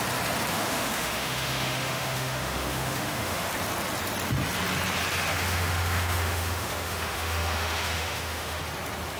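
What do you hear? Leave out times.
Steady rain falling, with scattered sharp ticks of drops striking.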